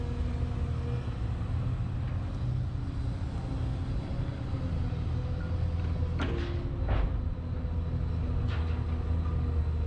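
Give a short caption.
A ship's excavator's diesel engine runs with a steady low drone, its pitch wavering a little under hydraulic load as it digs bulk cargo out of the hold.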